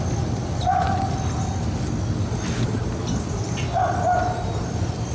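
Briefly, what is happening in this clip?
Eight-week-old standard poodle puppies making faint, short yips and whimpers as they wrestle in play.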